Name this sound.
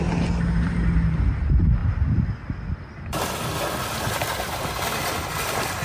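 fountain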